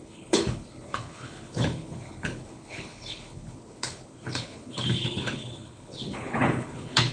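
Scattered light clicks and knocks of metal on metal as the lid of a Prestige Clip-on Mini stainless steel pressure cooker is handled and fitted, with a short ringing tone about five seconds in.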